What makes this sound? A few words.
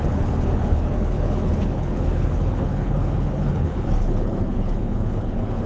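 bus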